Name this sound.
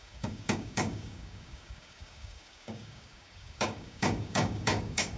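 hammer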